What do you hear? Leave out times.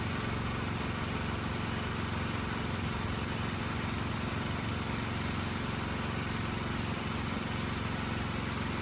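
Small engine running steadily at a constant speed, an unchanging drone with no revving.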